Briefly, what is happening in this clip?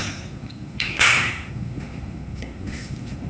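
A metal spatula scraping and crumbling pressed eyeshadow: a few crisp scrapes.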